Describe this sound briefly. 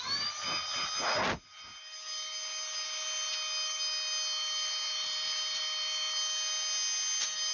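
Canless Air O2 Hurricane electric air duster's motor spinning up into a loud, steady high whine with several overtones.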